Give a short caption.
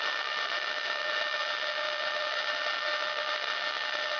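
CNC router spindle running at high speed, a steady high-pitched whine with a hiss, as its small bit carves a wooden workpiece turned on the rotary axis.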